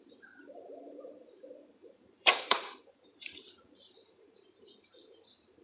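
An archer shoots a bow: two sharp cracks about a quarter second apart, the string released and the arrow striking. Faint bird chirps follow.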